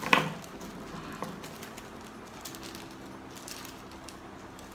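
A dove coos repeatedly in a low, steady voice in the background. A few sharp crinkles and clicks come from a plastic parcel mailer being handled and opened in the first second and a half.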